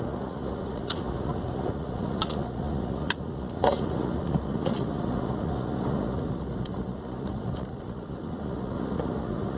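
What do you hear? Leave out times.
Car cabin noise while driving slowly on a wet road in the rain: a steady low rumble of engine and tyres on wet tarmac, with scattered light ticks of raindrops on the car.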